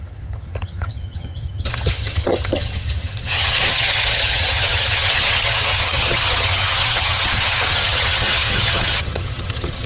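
Red ants and their eggs hitting a hot wok and sizzling, a steady loud hiss that eases near the end. A short scrape of the metal spoon is heard as the sizzling starts.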